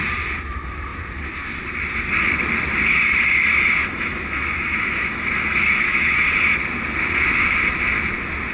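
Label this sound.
wind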